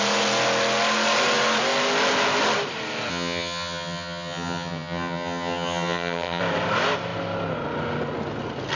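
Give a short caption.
Monster truck engines at full throttle during drag-strip runs, revving hard, with the pitch climbing and falling several times and dropping off briefly now and then.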